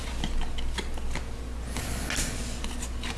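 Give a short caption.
Baseball trading cards being flipped through by hand: an irregular run of soft clicks and papery slides as each card is pulled from the front of the stack and tucked behind.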